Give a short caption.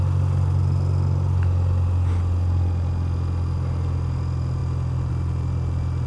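BMW Airhead air-cooled flat-twin motorcycle engine running on the road.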